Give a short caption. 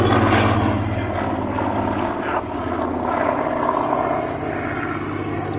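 Supermarine Spitfire LF Mk.Vb's Rolls-Royce Merlin V12 engine and propeller in flight overhead.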